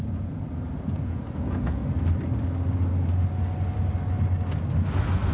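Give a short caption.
Car driving, heard from inside the cabin: a steady low engine drone with road and tyre noise.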